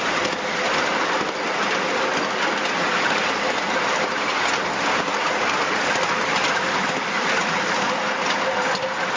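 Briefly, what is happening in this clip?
Ride-on miniature railway train running along its narrow-gauge track, heard from one of its open wagons: a steady rolling noise of the wheels on the rails with a steady hum.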